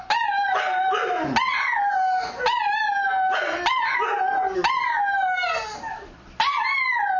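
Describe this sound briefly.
A group of dogs howling and yelping together.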